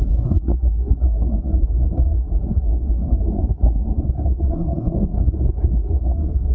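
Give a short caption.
Steady rolling noise of a bicycle riding along a trail, with wind on the microphone and many small rattles and clicks from the bumps.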